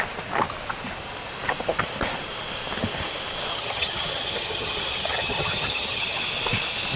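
Footsteps and scuffs on a rocky, leaf-covered trail, a few sharp clicks in the first couple of seconds. After that comes a steady outdoor hiss that grows slowly louder.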